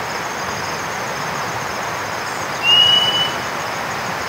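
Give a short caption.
Rural outdoor ambience: insects trilling steadily at a high pitch, with a bird giving two short whistled notes.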